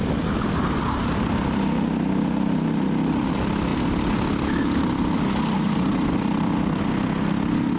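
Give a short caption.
Briggs & Stratton LO206 single-cylinder four-stroke kart engine racing, heard from a camera on the kart, its pitch rising on the straights and falling off into the corners.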